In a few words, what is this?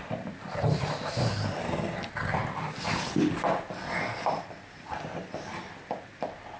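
dog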